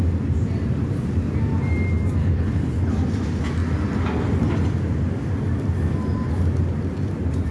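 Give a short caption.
Docked car ferry's engines running with a steady low rumble.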